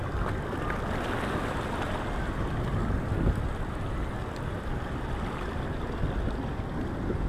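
Wind blowing across the microphone over the steady wash of waves and churning water.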